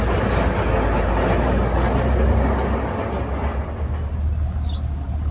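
Low, steady diesel rumble of snow-plowing machinery working the street, with a broader rushing noise that fades out about halfway through. Two short high chirps, one just after the start and one near the end.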